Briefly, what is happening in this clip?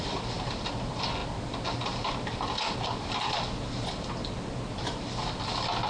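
A Nerf Long Strike blaster's plastic body being handled and turned over: a few light, scattered clicks and taps over a faint steady hum.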